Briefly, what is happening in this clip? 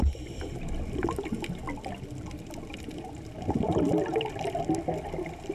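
Scuba diver breathing through a regulator underwater.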